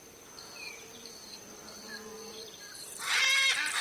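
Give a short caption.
Blue-throated macaw calls.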